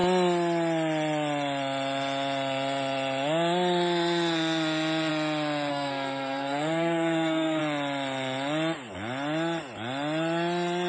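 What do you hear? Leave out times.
Stock Husqvarna 455 Rancher two-stroke chainsaw at full throttle cutting through a log, the engine note sagging and recovering slightly under load.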